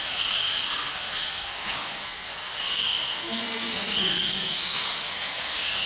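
Radio-controlled off-road buggies running on an indoor dirt track: a high-pitched motor whine that surges and fades every second or so as the cars accelerate and pass, over a steady hiss.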